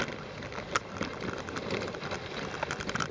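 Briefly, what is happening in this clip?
Dog sled running over snow behind a trotting dog team: a steady scraping hiss from the runners, with irregular clicks and knocks from the sled throughout.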